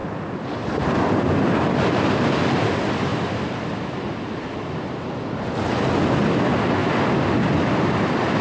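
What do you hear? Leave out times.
Ocean surf: waves breaking on a shore one after another in slow surges, about four in all, two of them crashing in suddenly, with the hiss of wash between.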